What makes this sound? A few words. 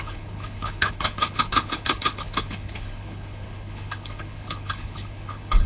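ratchet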